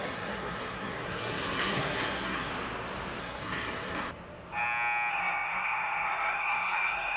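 Skates scraping and rink noise while play goes on. About four seconds in, the ice rink's electric scoreboard buzzer sounds one steady, loud blast that holds to the end, marking the end of play as the game clock runs out.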